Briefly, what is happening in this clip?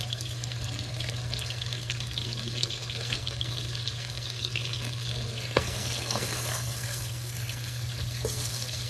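Chopped garlic sizzling in melted butter in a stainless steel pot, stirred with a wooden spoon that knocks against the pot a couple of times.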